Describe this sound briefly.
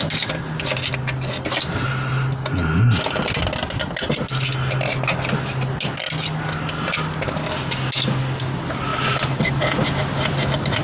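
Screwdriver tip scraping and clicking against the valves and combustion chambers of a Morris Minor cylinder head, in a quick irregular run of small metal ticks and scrapes. A low hum comes and goes underneath.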